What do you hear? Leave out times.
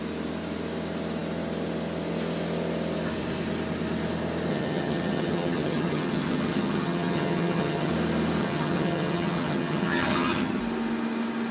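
Hitachi Seiki TS15 CNC turning lathe running an automatic machining cycle.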